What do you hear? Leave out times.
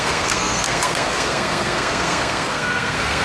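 Busy city street traffic: buses and cars running past with a steady rush, the low hum of heavy engines swelling and fading in two long stretches. A few sharp clicks or knocks stand out now and then.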